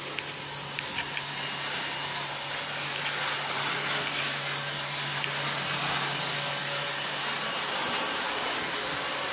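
Nieros 2000-litre vacuum tumbler running: a steady hum with a constant low tone under an even hiss, and a few light clicks about a second in.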